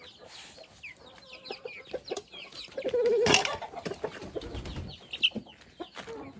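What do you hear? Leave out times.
Chickens clucking, with many short calls throughout.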